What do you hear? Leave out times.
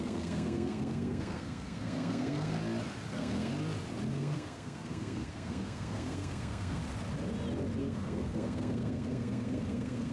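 Off-road vehicle engines revving, the pitch climbing and dropping again and again as the throttle is worked.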